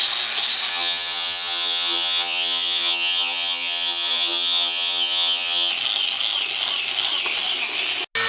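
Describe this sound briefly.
Electric angle grinder fitted with a wood-carving cutter, running and cutting into a log.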